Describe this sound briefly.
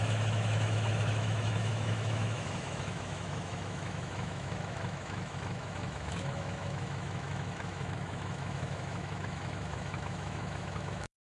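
A New Holland combine harvester's diesel engine running steadily with a strong low drone.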